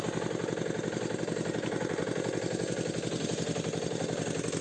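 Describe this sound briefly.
Outrigger fishing boat's engine running steadily with a rapid chugging beat.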